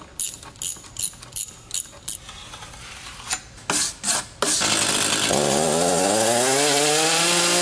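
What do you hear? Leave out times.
Hammer blows on a nail in quick runs, alternating with a power drill.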